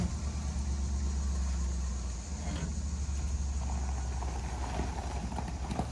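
Pickup truck engine idling with a steady low rumble.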